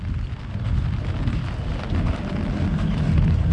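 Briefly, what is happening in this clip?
Rain falling on wet pavement, with a deep low rumble that swells and fades several times.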